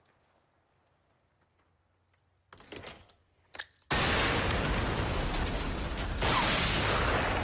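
A camper door is rattled open with a sharp click about three and a half seconds in, and the camper instantly goes up in a huge explosion that stays loud to the end.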